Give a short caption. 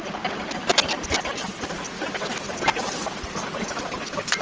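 Kitchen work sounds: a steady background noise with scattered sharp clicks and knocks of utensils, containers and a tray being handled.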